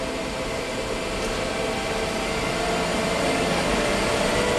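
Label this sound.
machinery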